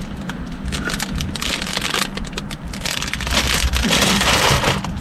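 Thin clear plastic wrapper around a bakery roll crinkling as it is handled. It makes a run of small crackles that grows denser about four seconds in.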